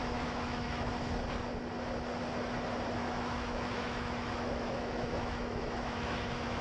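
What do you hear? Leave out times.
Onboard sound of an electric FPV flying wing in flight: a loud rush of wind over the microphone with the brushless motor and propeller's faint steady hum.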